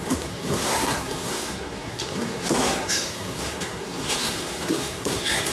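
Cardboard box being cut open and its flaps pulled apart: faint scraping and rustling of cardboard and packing tape, with one sharp, louder rip or knock near the middle.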